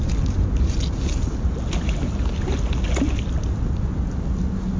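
Wind buffeting the microphone in a low rumble, with scattered splashes from a hooked carp thrashing at the surface close to the bank.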